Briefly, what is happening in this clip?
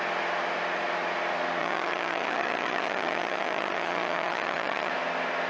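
Piper Archer's four-cylinder engine and propeller droning steadily at constant power, heard inside the cockpit.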